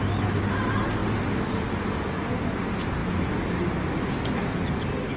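Steady low hum and background noise, with a few faint short chirps from house sparrows.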